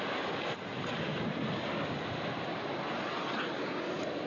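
Steady rushing of water pouring down the boat slides and splashing at their foot, with wind on the microphone. Under a second in it cuts abruptly to a similar steady hiss as a heavy rubber boat skids across the wet artificial-turf runout.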